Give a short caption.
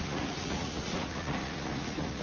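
Steam train running along the line: a steady rumble and rush of noise with the irregular clatter of wheels over the rails.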